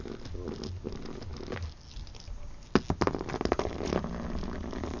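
Cat purring in the first couple of seconds, then about three seconds in a quick cluster of scratchy rasps as a cat's claws catch and drag on carpet and fabric while it paws at a small toy.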